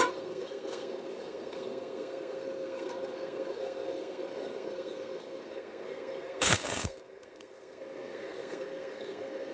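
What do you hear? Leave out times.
Arc welding machine idling with a steady electrical hum.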